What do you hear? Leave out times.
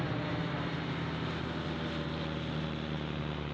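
Piston engines of light propeller aircraft flying overhead: a steady drone whose pitch drifts slowly lower as they pass.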